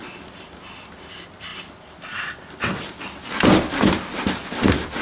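A baby's excited breathy huffs: a quiet start, then four or five short huffs in the second half.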